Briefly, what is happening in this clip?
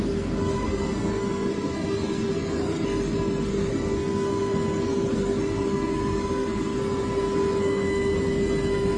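CNC woodworking router and its dust extraction running steadily: a constant hum-whine over dense machine noise.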